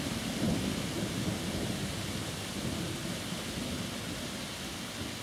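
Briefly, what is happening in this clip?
Steady rain hissing throughout a thunderstorm.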